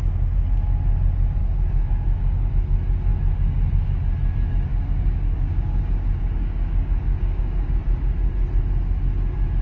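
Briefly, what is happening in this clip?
Steady low rumble of wind buffeting the microphone, with a faint engine hum from the passing container ship and its tug underneath.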